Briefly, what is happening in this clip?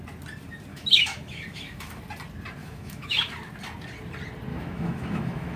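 Budgies chirping: scattered short, high chirps and squeaks.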